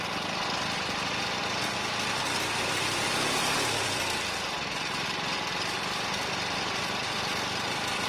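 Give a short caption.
Pasquali SB30 two-wheel tractor's engine running steadily while the tractor is driven towing a trailer.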